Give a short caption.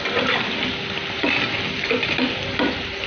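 Hot oil sizzling around breaded tempeh steaks in a frying pan as they are lifted out with a metal slotted skimmer. The skimmer clicks and scrapes against the pan several times.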